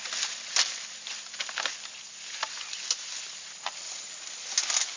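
Leaves and stems of cassava plants and undergrowth rustling and crackling as a person pushes and crawls through them, with irregular sharp snaps about a dozen times.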